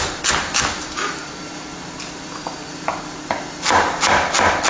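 Kitchen knife dicing celery stalks on a wooden cutting board, each cut a sharp knock of the blade on the wood. A few quick cuts come at the start, then a pause with a few light taps, then a faster run of cuts near the end.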